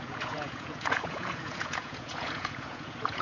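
Pond water sloshing and splashing around men wading and hauling a seine net through the shallows, with a few short splashes.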